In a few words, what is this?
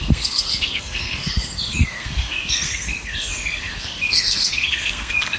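bird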